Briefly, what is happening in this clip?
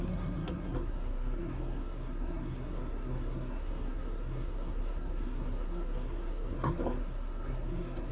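Excavator's diesel engine running steadily, heard from inside the cab.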